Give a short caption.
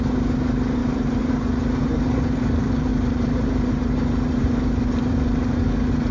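Van engine idling steadily, a low hum with a fast, even throb.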